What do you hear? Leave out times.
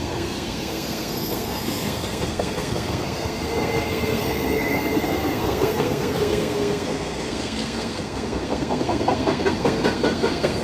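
Norfolk Southern freight cars rolling past close by: a steady rumble of wheels on rail, with clicking over the rail joints and high squealing from the wheels.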